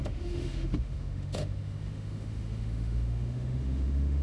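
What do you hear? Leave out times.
Car engine and road rumble heard from inside the cabin while driving in slow traffic on wet roads.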